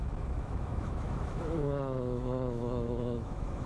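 Steady wind rush and motorcycle running noise while riding. From about two seconds in, a voice holds one drawn-out vocal sound for about a second and a half over it.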